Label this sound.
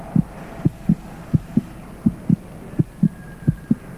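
soundtrack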